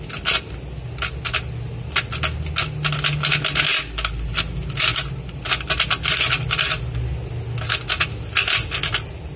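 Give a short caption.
Weilong WRM 2019 3x3 speedcube, freshly lubed, turned rapidly in a timed solve: fast runs of plastic clicks as the layers snap round.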